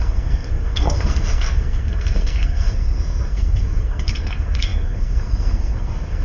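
Scattered light metallic clicks and clinks of a hand wrench and small tool being worked and handled on an iron hand printing press, over a low steady hum.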